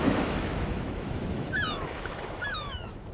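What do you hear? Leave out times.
Ocean surf breaking and washing up a beach in swells.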